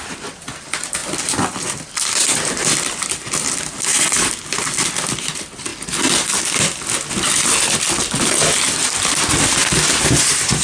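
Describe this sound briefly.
Cardboard box and its clear plastic wrapping being pulled and torn open by hand, crinkling and rustling in irregular bursts.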